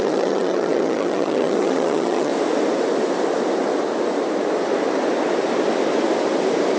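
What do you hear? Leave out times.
Ocean surf breaking on a sandy beach.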